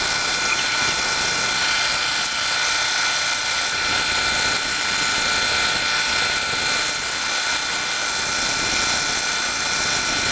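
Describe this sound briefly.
K40 CO2 laser cutter running as it cuts: a steady whirring hiss with several steady high-pitched whining tones.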